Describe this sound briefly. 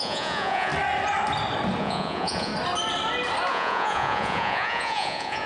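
Basketball being dribbled on a hardwood gym floor, with repeated bounces, under constant voices of players and spectators calling out, in a large echoing gymnasium.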